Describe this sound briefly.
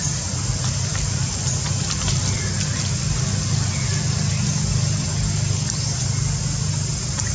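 Outdoor ambience: a steady low rumble and a steady high hiss.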